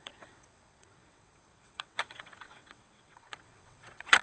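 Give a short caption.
Plastic clicks and small rattles as wiring connectors are pushed into a Dodge Ram seat's control switch and heated-seat module.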